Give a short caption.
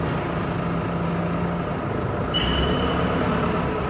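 Steady machinery hum of a working factory, with a faint constant tone.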